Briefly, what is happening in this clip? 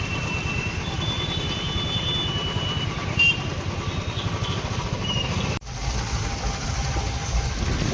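Royal Enfield motorcycle riding through city traffic: a steady low engine rumble with wind on the microphone, and other vehicles' horns tooting.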